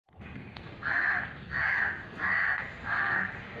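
A bird calling four times in an even series, each harsh call about half a second long, with a short gap between calls.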